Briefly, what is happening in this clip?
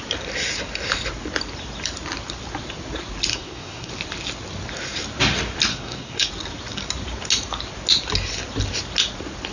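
Close-up eating sounds: a long irregular run of crisp crunches and chewing as potato chips and pork curry with rice are bitten and chewed.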